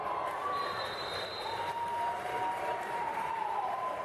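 Football crowd in the stands cheering and yelling during a play, with long drawn-out shouts, one trailing down near the end.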